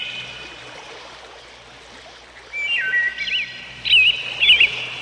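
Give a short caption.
A songbird singing phrases of clear, quickly sliding whistled notes in four bouts with short pauses between them, over a steady background hiss.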